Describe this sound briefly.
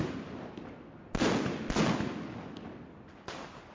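Firecrackers exploding on the ground one after another.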